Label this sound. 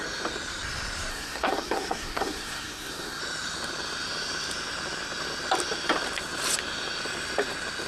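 sizzling food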